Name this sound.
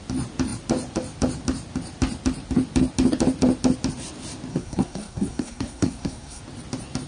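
colour pencil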